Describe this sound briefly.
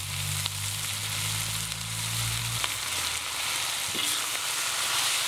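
Minced meat sizzling steadily in hot oil in a wok while a metal spatula stirs and scrapes it, with occasional light scrapes and clacks of the spatula on the pan.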